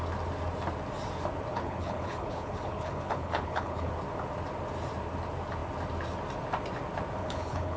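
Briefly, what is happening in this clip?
Stir stick ticking and scraping against a small mixing cup as two-part epoxy is mixed: scattered light clicks.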